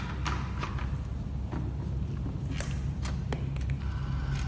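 Scattered light clicks and knocks of plastic parts being handled as a projector's casing and black optical engine assembly are taken apart and lifted, over a steady low hum.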